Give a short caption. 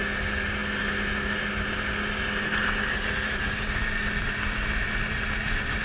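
Yamaha snowmobile engine running at cruising speed, a steady drone as the sled crosses open snow.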